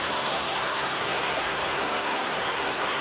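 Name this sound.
river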